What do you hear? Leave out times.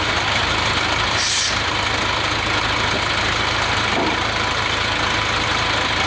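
Heavy diesel engine idling steadily, broken by three short hisses.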